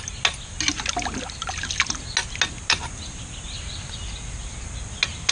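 Water sloshing in a plastic tub as a freshly cast aluminum piece is swished about in it with tongs to cool it. About seven sharp clicks of metal knocking on metal are scattered through the sloshing.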